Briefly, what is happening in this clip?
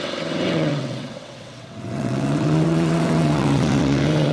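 Mercedes-Benz C63 AMG (W204) 6.2-litre V8 sounding through a REMUS stainless steel cat-back sport exhaust, accelerating hard past in several runs: the revs climb, drop back at each upshift and climb again, swelling loud as the car goes by.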